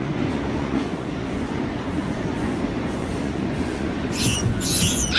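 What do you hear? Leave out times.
New York City subway train pulling into the station, a steady low rumble.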